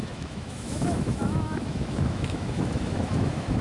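Wind buffeting the microphone, heard as a steady gusting low rumble, over the wash of ocean surf.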